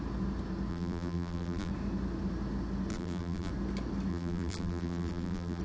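Steady low hum of room ventilation, with a handful of small, sharp metal clicks and taps between about two and five seconds in as a metal headache rack is seated by hand onto a scale model truck's frame.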